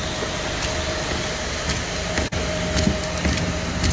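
Chevrolet car standing with its wipers on, a steady hum with a few light clicks scattered through it. The owner's complaint is that the door locks cycle every time the wipers swipe.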